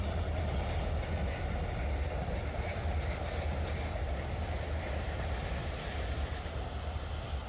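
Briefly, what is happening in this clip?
Korail 7541, a 1970s GM-EMD diesel-electric locomotive, with its diesel engine running and giving a steady low throb.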